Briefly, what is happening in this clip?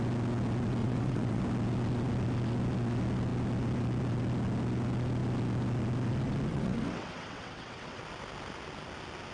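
Front-engine dragster's V8 idling steadily on board, one even low note.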